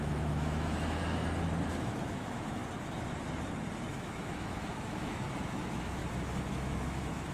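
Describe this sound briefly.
1979 Dodge Li'l Red Express pickup's 360 V8 idling.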